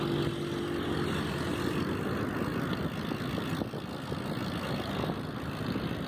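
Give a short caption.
Wind rushing over the microphone and tyre noise from a bicycle riding along an asphalt bike path, steady throughout.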